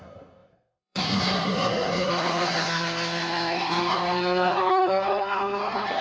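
Sauber C34's Ferrari 1.6-litre V6 turbo Formula 1 engine fading away, then a moment of silence. About a second in, another Formula 1 car's engine cuts in suddenly and loudly at high revs, its pitch drifting up and down.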